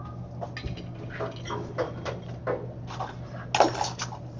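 Kitchen containers being handled and set down on a countertop and wooden cutting board: scattered light clicks, a rustle about three and a half seconds in and one sharp knock near the end, over a steady low hum.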